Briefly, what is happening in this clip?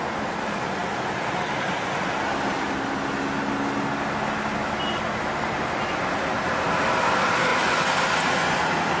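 Steady road noise heard from inside a moving vehicle on a highway.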